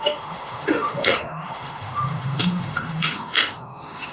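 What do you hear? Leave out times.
A deck of tarot cards being shuffled and handled by hand: a scattering of short sharp clicks and card slaps, irregularly spaced, over a faint steady hum.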